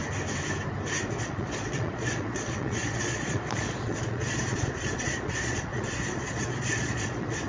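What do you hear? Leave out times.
Flat metal spatula scraping and stirring garlic cloves, chillies and whole spices frying in mustard oil in a kadhai on a slow flame, with a faint steady sizzle.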